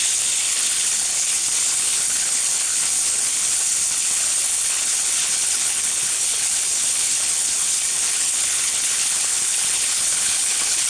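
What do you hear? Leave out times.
Portable CNC plasma cutter's torch cutting sheet metal: the plasma arc and its air jet make a steady hiss.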